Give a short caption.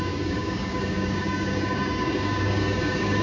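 DB class 101 electric locomotive hauling passenger coaches as it approaches along the platform track, its rumble growing steadily louder.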